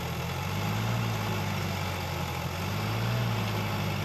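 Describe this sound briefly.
Sonalika DI 750 RX tractor's diesel engine running under load as it drags its tipped-up trolley through loose soil.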